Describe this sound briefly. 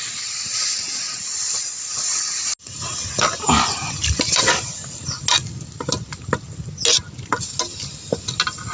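Cooking in a metal pot over a wood fire: a ladle stirring and knocking against the pot.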